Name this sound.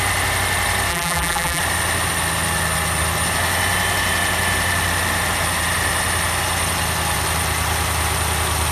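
car engine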